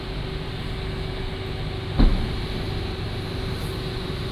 風櫃里, Penghu County - Small village
In the temple, Small village, Construction, wind